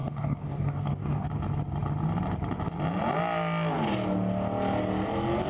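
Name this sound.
drag car engine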